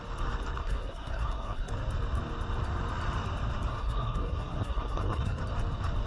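Wind rushing over the microphone and road rumble from a road bike riding along a concrete highway. Under it is a faint steady engine hum from motor traffic.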